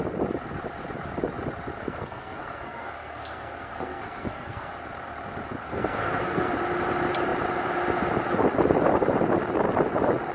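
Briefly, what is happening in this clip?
A John Deere 120C hydraulic excavator running on a work barge, working a pile-driver attachment.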